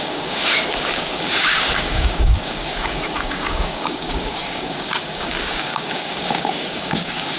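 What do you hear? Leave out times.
Small camping gas-stove cook set being unpacked by hand: scattered light clicks and small knocks as the pot, canister, cup and spork are lifted out and set down.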